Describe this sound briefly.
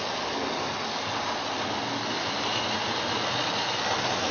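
A model InterCity 125 train running steadily along the model railway track.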